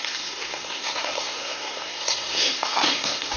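English cocker spaniel mouthing and licking celery and strawberries on a plate: faint scattered wet clicks and licks, a little louder near the end.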